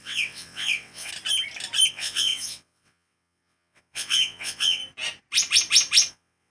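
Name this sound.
myna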